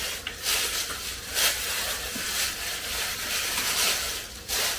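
Wrapping paper rustling and crinkling in several short, brief spells as a present is unwrapped by hand.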